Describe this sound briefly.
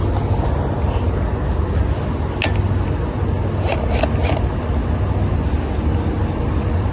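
Steady high drone of insects over a low rumble, broken by sharp clicks from a baitcasting reel.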